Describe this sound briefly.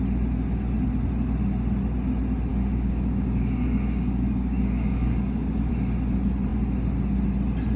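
Tunnel car wash equipment running, heard through a glass window: a steady hum and rush of machinery and spraying water.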